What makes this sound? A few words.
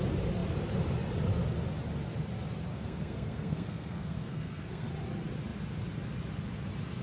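monkey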